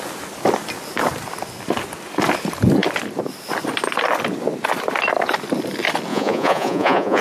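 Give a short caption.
Footsteps of a hiker walking at a steady pace on a dry, stony trail, each step a short crunch.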